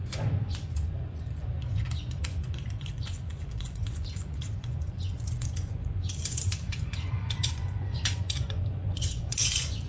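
Irregular light clicks and taps of a wristwatch and its case being handled, with one sharper click about nine and a half seconds in, over a steady low hum.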